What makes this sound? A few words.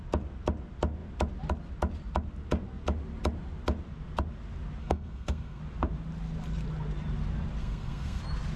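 cleaver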